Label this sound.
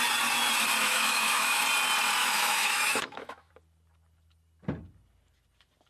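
circular saw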